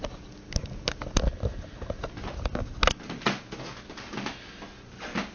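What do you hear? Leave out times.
Camera handling noise as the camera is unclipped from its tripod and carried by hand: irregular clicks and knocks over a low rubbing and rustling, with a few sharper knocks.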